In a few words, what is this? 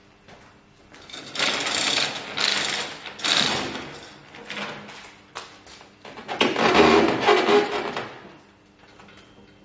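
boat hull demoulding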